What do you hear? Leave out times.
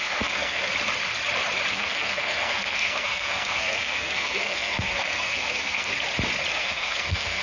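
Steady rushing of a creek's flowing water.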